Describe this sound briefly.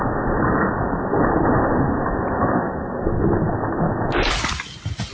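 Rustling and twig snaps of movement through forest undergrowth, sounding dull and muffled.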